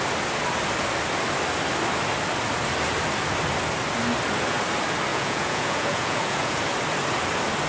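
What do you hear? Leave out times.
Heavy tropical-storm rain falling steadily on trees, garden and roof, with runoff pouring off the roof's edge; a constant, even hiss with no let-up.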